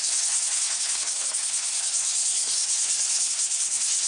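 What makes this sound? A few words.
sanding block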